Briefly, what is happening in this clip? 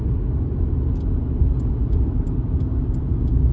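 Car driving: steady low road and engine rumble.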